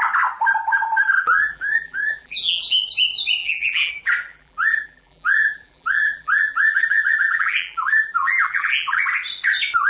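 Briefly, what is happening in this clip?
White-rumped shama singing: varied phrases of clear, shifting whistles separated by short pauses, with fast runs of repeated notes later on.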